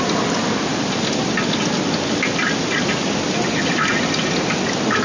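Mackerel tuna frying in a pan of oil, sizzling steadily with scattered small pops and crackles of spattering oil.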